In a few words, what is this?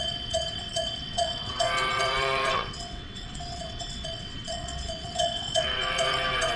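cow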